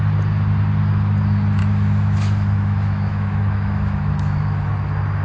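Bow-mounted electric trolling motor running with a steady low hum, which drops away shortly before the end, over a few faint clicks.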